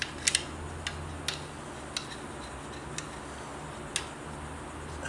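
A small brush scrubbing a motorcycle's rear disc brake caliper to clean off brake dust, its handle and bristles knocking the metal in a scatter of light, irregular clicks. A low steady hum runs underneath.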